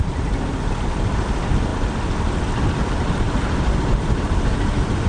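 A boat's engine running steadily under way, a rough low rumble with no change in speed.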